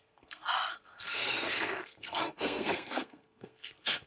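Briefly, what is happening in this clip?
Close-up eating sounds of a person sucking and biting meat off a spiced sheep's head.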